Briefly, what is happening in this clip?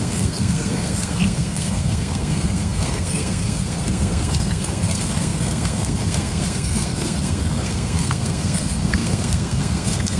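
Goats grazing close by: small clicks and tearing of grass being cropped over a steady low rumble.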